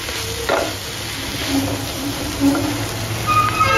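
Two wooden spatulas stirring and scraping chopped spinach, sweet corn and onion in a non-stick frying pan, with a light sizzle as the vegetables sauté. A few light knocks of a spatula against the pan come through, the sharpest about a second in.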